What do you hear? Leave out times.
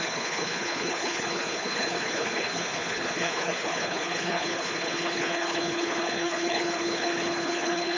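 DeWalt DW733 benchtop thickness planer running with a steady high motor whine.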